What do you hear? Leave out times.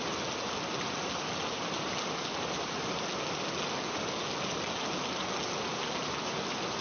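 Steady rain falling: an even hiss made of many fine drops, with no change in level throughout.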